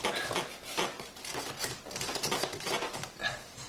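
Plastic and foam parts of a model biplane being handled at the wing struts: an irregular run of light clicks, taps and rustles as the strut pins are worked out.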